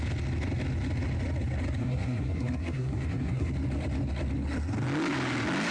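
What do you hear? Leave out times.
ZZ4 350 small-block Chevy V8 with AFR aluminum heads and a big cam, breathing through headers and Flowmaster mufflers, idling steadily just after a cold start.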